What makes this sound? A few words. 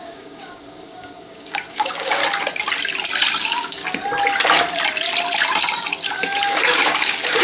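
water splashing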